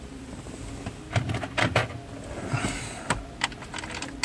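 Scattered light plastic clicks and taps from a car's heater control panel being handled, with a brief scraping rustle near the middle.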